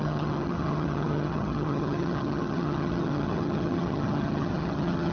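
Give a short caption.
JCB 3DX backhoe loader's diesel engine running steadily.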